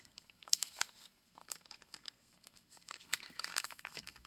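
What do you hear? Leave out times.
Small clear plastic bead bag crinkling and rustling in the fingers as a bead strand is worked back into it.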